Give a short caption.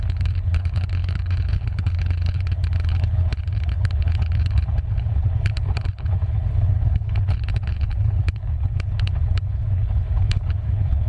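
Polaris 570 ATV's single-cylinder four-stroke engine running steadily while riding a gravel trail, with frequent clicks and rattles from stones and the bouncing machine.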